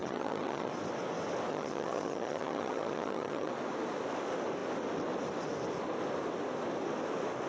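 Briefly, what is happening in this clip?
Steady rushing noise from a moving vehicle, road and wind noise with wind buffeting the microphone.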